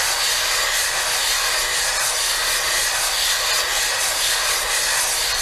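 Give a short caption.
Aluminium Brembo brake caliper half being hand-sanded in figure-eight loops on wet 600-grit wet/dry paper over glass.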